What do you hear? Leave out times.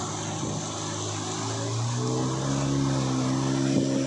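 Motorboat engine running steadily.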